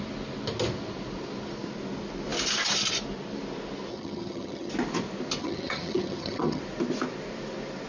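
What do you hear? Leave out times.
Scattered knocks and clatter of things being handled, like pots and utensils.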